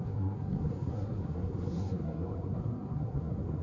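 Car interior noise while driving slowly: a steady low rumble of engine and tyres heard from inside the cabin, with a faint whine that slowly drops in pitch.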